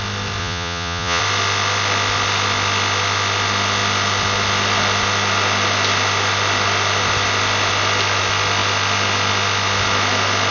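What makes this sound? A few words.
hot air station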